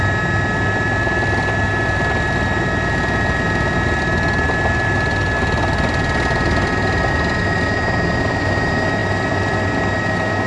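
Steady background hiss and hum with several constant high whining tones, unchanging throughout. There are no event sounds, as the footage's own audio is muted.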